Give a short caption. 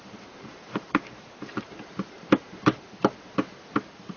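T-handle hex key turning a screw into a chainsaw recoil starter's housing: faint ticking.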